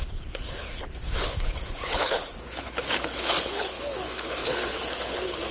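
A toy bulldozer's blade is pushed through beach sand, scraping and crunching, over wind rumble on the microphone. In the second half a child's wordless voice rises and falls, humming or making vehicle noises.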